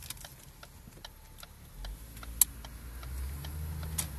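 Wind and road rumble inside a moving car's cabin, with scattered light clicks and ticks at an uneven pace. One sharp click comes a little past the middle and another near the end.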